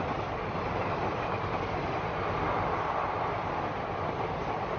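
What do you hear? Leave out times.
WDG4 diesel locomotive's two-stroke EMD engine drones loudly as it passes close by. Its passenger coaches follow with steady wheel-on-rail rumble and brief wheel squeal on the curve.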